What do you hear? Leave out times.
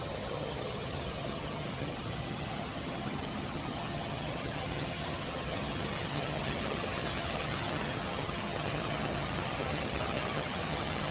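Waterfall pouring off a rock ledge into a pool: a steady rushing, splashing hiss that grows gradually louder as the source gets nearer.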